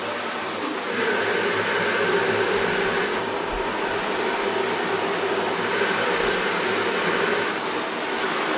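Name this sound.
shower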